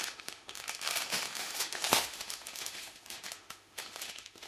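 Clear plastic packaging crinkling and crackling as a pouch is handled and opened, with one sharper crackle a little over one and a half seconds in.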